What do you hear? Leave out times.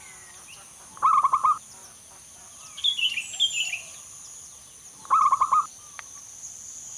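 Male zebra dove (perkutut) singing.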